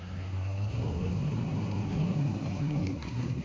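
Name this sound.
off-road vehicle engine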